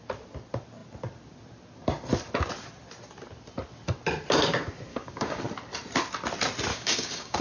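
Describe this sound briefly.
A sealed Topps WWE Fully Loaded 2021 trading card box being opened and handled: scattered taps and clicks.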